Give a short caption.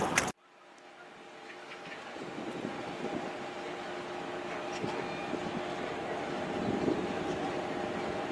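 Outdoor ambience with a low steady drone holding several tones.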